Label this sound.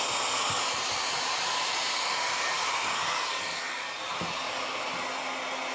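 hair dryer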